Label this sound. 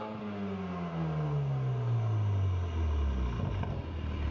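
car exhaust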